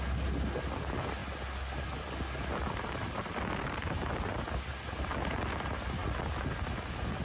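Wind buffeting the microphone in irregular gusts over the low drone of a bass boat's outboard motor running at speed.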